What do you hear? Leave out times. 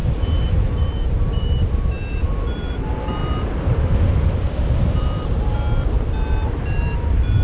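Paraglider's variometer beeping, a fast run of short beeps whose pitch keeps shifting up and down, the sign that the glider is climbing in lift. Under it, steady wind rushing on the microphone is the loudest sound.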